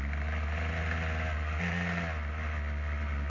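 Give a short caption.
Two-stroke Yamaha YZ motocross bike engine running hard under the rider.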